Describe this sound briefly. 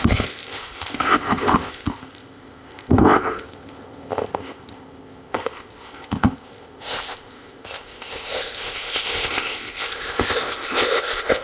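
Cardboard box and plastic-bagged parts being handled: irregular rustling, crinkling and scraping with scattered knocks.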